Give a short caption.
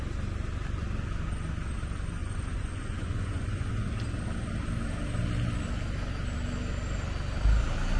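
Street traffic: motor vehicles passing on a busy road, a continuous low rumble.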